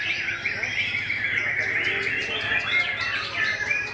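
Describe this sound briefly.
Many caged white-rumped shamas (murai batu) singing at once, a dense overlapping tangle of whistles and chirps.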